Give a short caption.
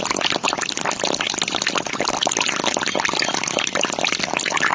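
Water pouring and splashing steadily from a homemade toy tractor's small water pump.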